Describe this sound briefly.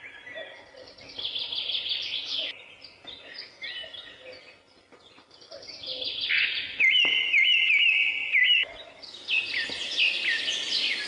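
Birdsong.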